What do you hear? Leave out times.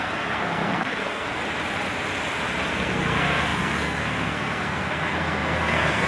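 Steady rushing of a fast river with wind on the microphone.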